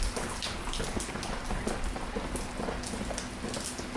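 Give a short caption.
Gentle rain falling: a steady hiss of rain with many separate drops ticking close by.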